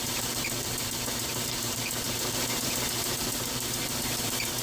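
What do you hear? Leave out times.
Logan 922 metal lathe running at a steady speed, its motor and drive humming with a fast, even ticking.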